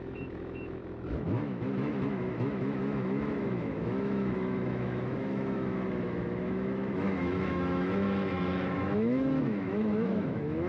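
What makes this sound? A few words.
snowmobile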